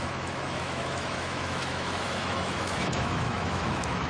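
Railway station background noise with a steady low mechanical hum, joined about three seconds in by wind buffeting the microphone.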